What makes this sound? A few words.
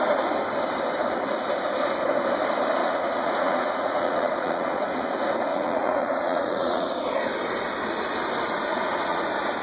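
propane torch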